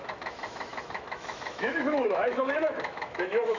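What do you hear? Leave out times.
People talking throughout, with an engine running steadily underneath.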